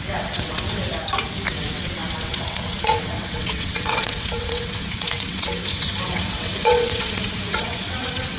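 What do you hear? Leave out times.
Bacon frying in a cast iron skillet over charcoal.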